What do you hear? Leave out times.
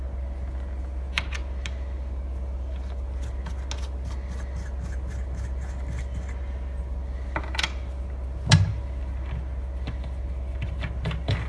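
Light, scattered clicks and taps of the handle, washers and fixing knobs being fitted to the body of a Blue Evolution S+ steam-vacuum cleaner.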